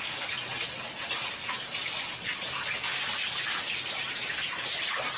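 Water from a garden hose pouring steadily into a plastic bucket of water and splashing.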